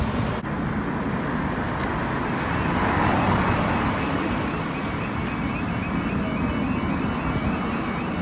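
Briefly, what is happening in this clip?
Cars pulling away over a level crossing as the barriers lift.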